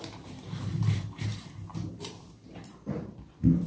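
Eating sounds of a person chewing a mouthful of rice and fish curry, soft and close, with faint clicks of fingers working the rice on the plate. A short, louder mouth sound comes near the end.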